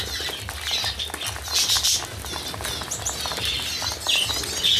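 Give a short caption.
A flock of budgerigars chattering and warbling with quick, overlapping chirps, broken a few times by short bursts of wing flapping.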